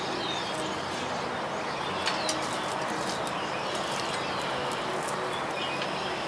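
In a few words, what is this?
bird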